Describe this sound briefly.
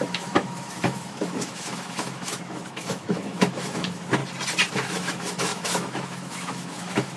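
Bed linen being stripped and handled: faint fabric rustling with scattered light clicks and knocks, over a faint steady hum.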